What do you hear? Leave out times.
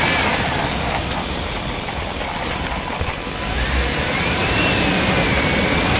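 A vehicle engine running steadily, its pitch rising and falling several times as if revved.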